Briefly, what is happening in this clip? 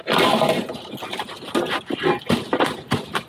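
Irregular crackling and snapping of dry leaves and twigs in forest undergrowth.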